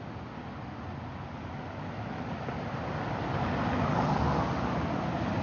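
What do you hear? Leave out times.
Road traffic: cars passing one after another, each swelling and fading.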